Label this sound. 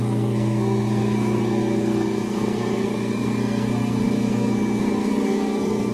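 diesel generator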